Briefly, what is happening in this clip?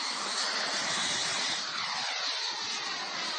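A fighter jet's engine, loud and steady, as the jet flies past, with a whooshing, phasing tone that sweeps down and back up in pitch as it passes.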